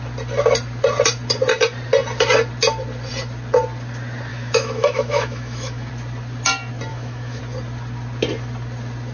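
Metal spoon scraping and knocking against an aluminium pot as cooked rice is scooped out into a larger pan: a run of irregular clinks and taps, thinning out in the second half, over a steady low hum.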